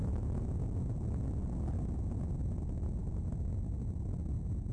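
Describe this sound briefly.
Soyuz-U rocket's engines during the launch.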